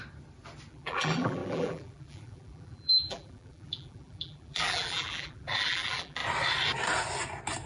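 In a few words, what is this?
blender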